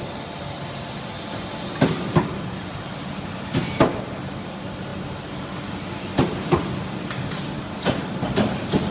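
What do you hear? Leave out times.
Automated sheet-metal panel forming line for chest freezer side panels running.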